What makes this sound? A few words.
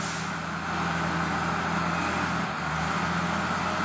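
wheel loader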